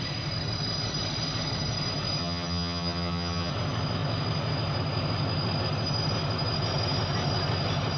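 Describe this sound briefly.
Diesel-electric locomotive pulling a passenger train in and braking to a stop.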